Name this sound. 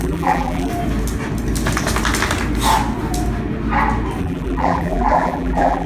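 dog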